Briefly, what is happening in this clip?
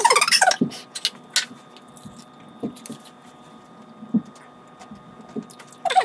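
Eating at a table: chopsticks and a wooden serving spoon clicking and knocking against dishes.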